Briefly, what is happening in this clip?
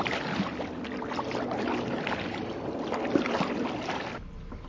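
Kayak paddle splashing and sloshing water in repeated strokes, over a steady low hum.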